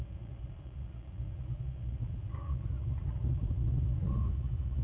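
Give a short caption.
Steady low rumble of wind buffeting an outdoor webcam microphone.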